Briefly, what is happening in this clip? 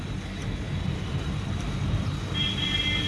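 Steady low rumble of road and engine noise heard inside a moving car's cabin.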